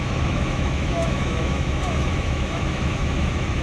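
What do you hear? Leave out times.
Steady low engine idle from emergency vehicles standing by at the scene, with scattered voices talking.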